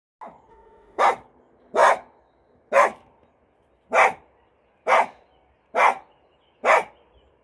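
A small black-and-white dog barking repeatedly: eight barks about a second apart, in an even rhythm.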